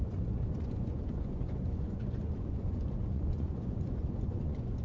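Flames burning with a steady low rumble and many scattered small crackles.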